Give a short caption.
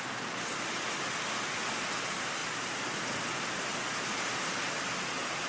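Heavy rain pouring down steadily on wet concrete pavement, an even, unbroken hiss.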